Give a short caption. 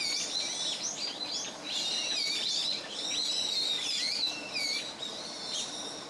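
Small songbirds chirping and twittering: many quick, high calls in busy bouts with brief pauses.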